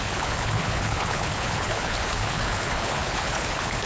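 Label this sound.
rain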